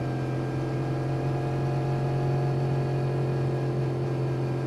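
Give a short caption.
Yamaha MT-10's crossplane inline-four engine running on the move under steady throttle.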